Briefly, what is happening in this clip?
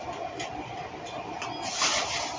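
Broom sweeping a floor.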